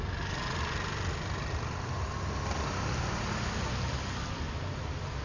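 Car driving on rain-wet streets: a steady low road and engine rumble, with a hiss that swells about half a second in and fades again after about four seconds.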